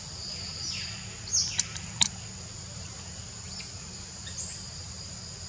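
Outdoor ambience of steady, high insect buzzing in two tones over a low steady rumble. There are a few short high chirps about one and a half seconds in and again near the end, and one sharp click about two seconds in.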